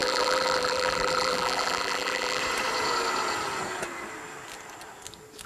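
Milling machine spindle running with a steady whine while a small drill bit is backed out of a brass cylinder block, then winding down, the whine falling in pitch and fading about three and a half seconds in. A few light clicks near the end.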